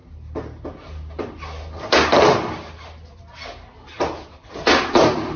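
Skateboard tail popped against a wooden floor, with the board's wheels knocking back down: a sharp crack about two seconds in, and two more cracks in quick succession near the end. The pop is the snap that kicks the board up for an ollie.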